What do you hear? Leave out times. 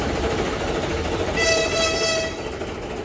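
TEM18DM diesel-electric shunting locomotive running close by with a string of freight wagons, its engine giving a steady rumble.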